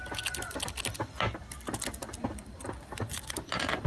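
Small clicks and taps of a pen drive's metal USB connector being handled and set down on a wooden table, with one sharp click about one and a half seconds in and a quick run of clicks near the end.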